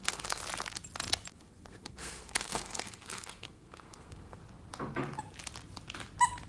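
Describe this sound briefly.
Dog chewing and biting a plush flamingo squeaky toy: irregular noisy bites and crunches.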